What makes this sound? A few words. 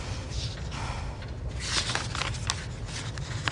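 room tone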